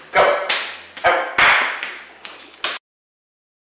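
A run of about six loud, short vocal calls, each starting sharply and dying away, ending abruptly about three seconds in, after which there is silence.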